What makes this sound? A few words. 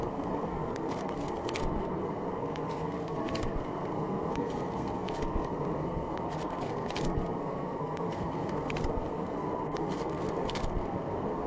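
noise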